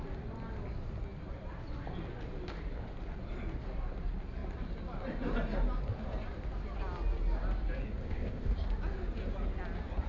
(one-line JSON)
{"title": "Songshan Airport, Songshan District, Taipei City - in the Airport", "date": "2012-11-09 12:53:00", "latitude": "25.06", "longitude": "121.55", "altitude": "9", "timezone": "Asia/Taipei"}